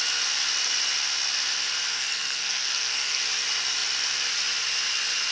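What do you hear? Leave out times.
A 2 kg rotary hammer drilling continuously into a concrete floor, its motor whining steadily over the hammering.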